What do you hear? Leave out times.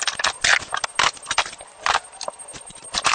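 A hand blade shaving and paring wood in short scraping strokes, among scattered clicks and knocks of the wooden frame and tools being handled.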